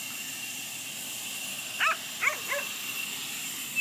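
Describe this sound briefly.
A dog barking in short groups of two to four barks.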